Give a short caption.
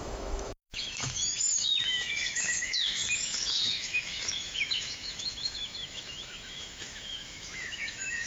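Many songbirds singing and chirping at once, a dense overlapping mix of short high calls and trills, picked up by a trail camera's microphone.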